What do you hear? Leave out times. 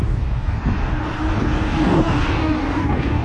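Outdoor road traffic running steadily, with wind rumbling on the microphone.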